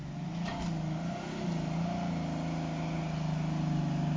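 Off-road pickup truck's engine revving up and held at high revs under load as the truck climbs out of a muddy ditch. A couple of sharp clunks come about a second in.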